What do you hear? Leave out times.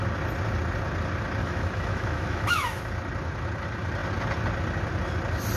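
Volvo FH 440 semi-truck running at a steady low idle.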